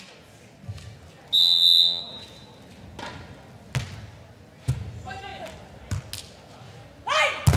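Referee's whistle, one steady blast of about a second, then a beach volleyball being served and played, its contacts sharp knocks about a second apart in a large hall. A loud shout comes with a hit near the end.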